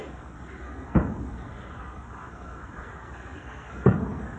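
Distant aerial fireworks bursting: two booms, about a second in and near the end, each dying away over a second or so.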